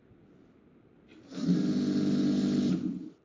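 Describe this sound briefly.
Sewing machine stitching a trouser inseam in two short runs.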